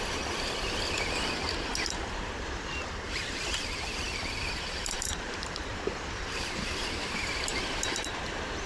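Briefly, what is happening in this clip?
Wind rumbling on the microphone over a steady wash of sea water, with a few short high ticks now and then.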